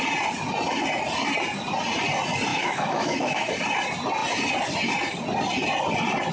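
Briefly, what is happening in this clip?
Tejas Express passenger coaches rolling past at close range: a steady rush of wheels on the rails.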